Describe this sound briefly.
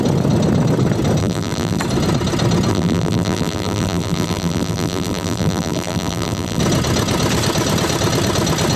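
Small boat engine idling steadily, a fast even knocking beat.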